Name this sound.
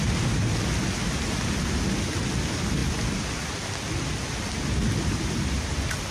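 thunderstorm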